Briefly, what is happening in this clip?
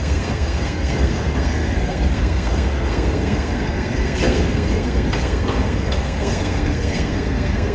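Coal hopper wagons of a freight train rolling past, with a steady rumble of wheels on rail and clacks over rail joints.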